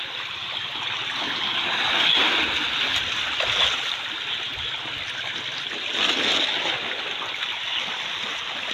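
Continuous splashing and churning of a crowd of pangas catfish thrashing at the surface of a pond, with louder splashes about two and a half seconds in and again a little after six seconds.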